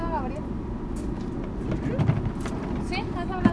Antonio Segoviano LB, Los Paraisos, León, Gto., Mexico - Tortas del Plaza.
I made this recording on February 17th, 2020, at 3:57 p.m.
I used a Tascam DR-05X with its built-in microphones and a Tascam WS-11 windshield.
Original Recording:
Type: Stereo
Esta grabación la hice el 17 de febrero 2020 a las 15:57 horas.